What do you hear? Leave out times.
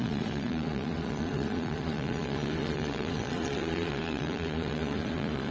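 Diesel dump truck engine running steadily at low revs as the truck creeps slowly over rough, rutted ground.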